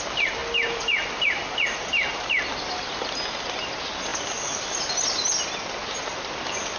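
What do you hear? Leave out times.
A songbird singing over a steady hiss of light rain.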